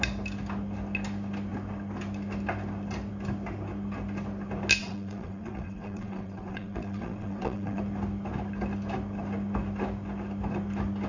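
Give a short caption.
Midea front-loading washing machine in its wash cycle: the drum motor hums steadily while the wet load tumbles.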